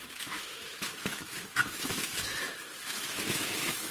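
Rustling and handling noise with scattered clicks and knocks, from someone moving about with the camera. It grows louder in the second half, with a sharp knock about one and a half seconds in and another near the end.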